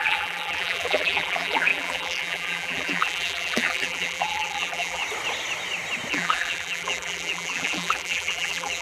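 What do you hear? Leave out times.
Tropical rainforest ambience.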